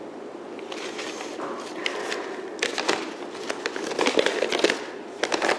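Rustling and handling sounds: scattered clicks and knocks, with a denser cluster of louder knocks and rustling a little after four seconds in and another short burst near the end.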